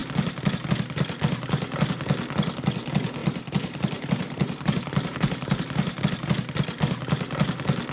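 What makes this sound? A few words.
speed bag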